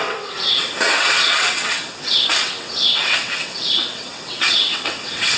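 Metal parts and tools clinking and clattering in a shallow metal tray on a workbench, with a few sharp knocks spaced a second or more apart.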